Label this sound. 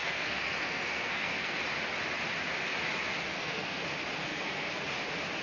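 rain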